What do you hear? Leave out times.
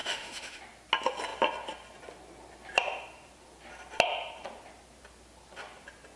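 Steel bench chisel paring and scraping wood at the bottom of a bridle joint's open mortise by hand.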